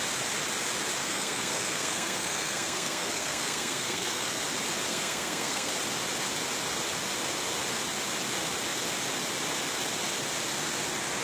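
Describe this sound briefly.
Spring water gushing out of a rock opening into a stony stream, a loud, steady rush of water.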